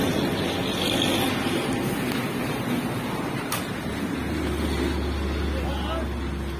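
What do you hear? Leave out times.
Talking voices over a steady background.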